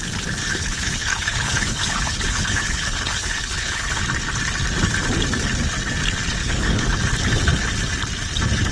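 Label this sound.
frying fish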